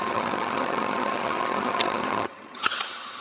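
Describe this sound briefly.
Scattered light metallic clicks and taps as steel parts are handled.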